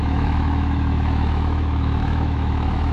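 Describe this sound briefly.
Swaraj 855 FE tractor's three-cylinder diesel engine running steadily, heard close up as a deep, even hum.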